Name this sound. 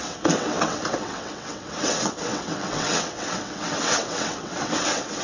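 hammock fabric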